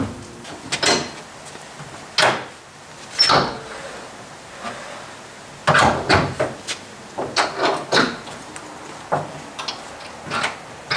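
Metal clicks and clunks from a newly fitted hood pin and its spring clip being worked by hand and the car's hood being handled on its pins. The knocks are separate, with a busier run of them about five and a half to seven and a half seconds in.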